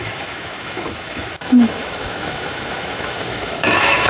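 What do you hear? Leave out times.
Spatula stirring and scraping chopped fenugreek leaves and onion around a metal kadhai, irregular clicks and scrapes over a steady sizzle of frying.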